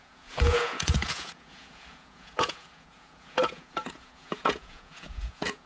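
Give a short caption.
Hatchet splitting firewood on a stump chopping block.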